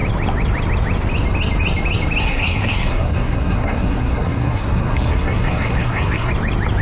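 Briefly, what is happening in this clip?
A bird singing faintly in the distance.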